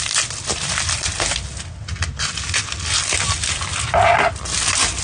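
Plastic mailing packaging crinkling and rustling as it is handled and cut open with small scissors, with scattered sharp clicks. A louder rustle comes about four seconds in.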